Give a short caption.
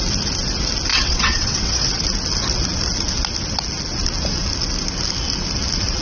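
Tomato-onion masala sizzling steadily in hot oil on an iron tawa, with a few sharp clicks as eggshells are cracked over the pan.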